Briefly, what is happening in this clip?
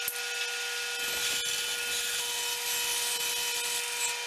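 Bandsaw running with a steady whine while its blade cuts a small log into rounds, the cutting noise rising and falling as the wood is fed through.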